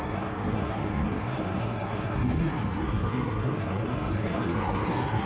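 Sea waves breaking and washing over shore rocks, with wind buffeting the microphone in a steady rumble.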